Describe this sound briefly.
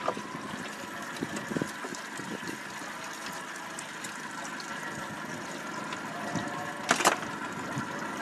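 Boat engine idling in neutral with a steady hum.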